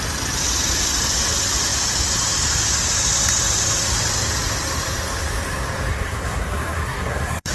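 Steady outdoor background noise: a low rumble with a hiss over it, broken by a split-second gap of silence near the end.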